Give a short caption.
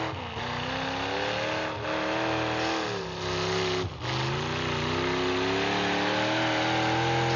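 Chevy mud truck's engine through open upright headers, revving hard and falling back again and again as its big tires churn through deep mud.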